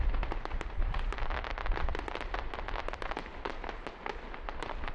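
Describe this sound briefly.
Aerial fireworks display: shells bursting in quick succession, with dense crackling and popping over deep booms.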